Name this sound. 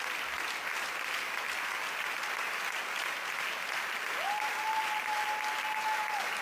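audience applause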